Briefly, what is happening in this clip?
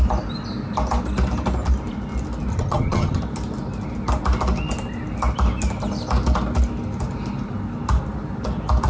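Typing on a Mac laptop keyboard: irregular runs of soft key clicks with short pauses between them. Faint bird chirps sound in the background.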